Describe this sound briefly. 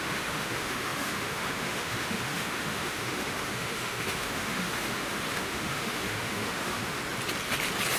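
Steady hiss of running water from a woodland stream.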